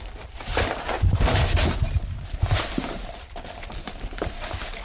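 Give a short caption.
Footsteps on an attic floor: irregular knocks, scuffs and scrapes as people walk.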